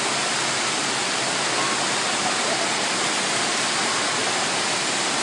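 Steady rush of water pumped up the slope of a FlowRider sheet-wave surf simulator.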